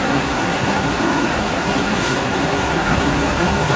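Heuliez GX 137 city bus standing and idling: a steady machine run with a low hum and a thin, constant high whine over it.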